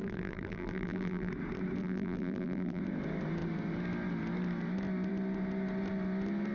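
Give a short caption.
A winged 410 sprint car's V8 engine running hard around a dirt oval, heard from the cockpit. Its pitch drops as the throttle comes off into each corner and climbs again down the straights, several times over.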